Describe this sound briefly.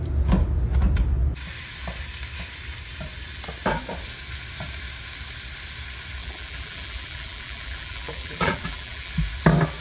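Ground turkey frying in olive oil in a copper-coloured square pan: a steady sizzle, with a few sharp knocks of a wooden spoon breaking up and stirring the meat.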